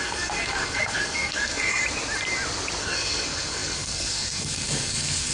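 Natural ambience of scattered short bird chirps over a steady hiss, with the high hiss growing stronger near the end.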